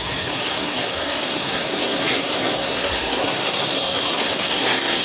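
South Bend metal lathe starting up and running steadily with its chuck spinning. A steady mechanical whirr with a constant high whine swells briefly as it comes up to speed.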